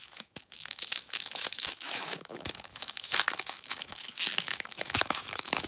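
Foil wrapper of a Kaldheim set booster pack being torn open and crinkled by hand: a dense, crackling run of sharp crinkles and tearing.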